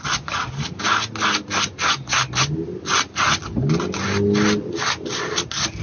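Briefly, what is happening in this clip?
Palette knife scraping texture paste of clear gesso and baking powder across a stencil onto a paper page, in many quick repeated strokes.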